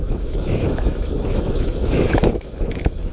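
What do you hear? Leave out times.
Wind rushing over a GoPro 4's microphone as a track bicycle is ridden fast around a velodrome, a loud, steady buffeting rumble mixed with tyre noise on the track surface.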